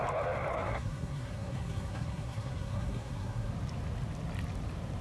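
A radio voice with a thin, narrow tone, typical of air-band radio heard through a scanner, cuts off about a second in. After it comes a steady low rumble with faint scattered ticks.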